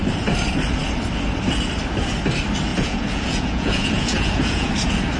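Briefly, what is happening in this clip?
Freight train of open coal wagons (gondolas) rolling past: a continuous rumble of wheels on rail with repeated clatter over the rail joints, slowly growing louder.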